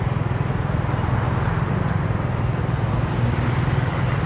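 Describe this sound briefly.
Busy street traffic heard from a moving motorbike: a steady engine hum with a few short horn toots from vehicles in the traffic.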